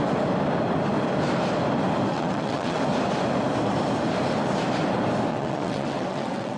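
Steady rushing noise with no distinct events, fading out near the end.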